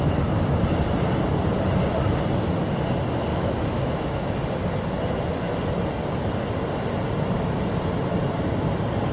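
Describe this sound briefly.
Steady low rumble with a fainter hiss above it.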